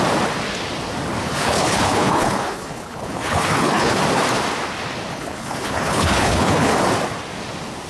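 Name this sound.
waves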